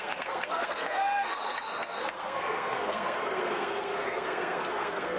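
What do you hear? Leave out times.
Football spectators in the stands talking and shouting over one another, a steady mix of many voices with the odd louder call standing out.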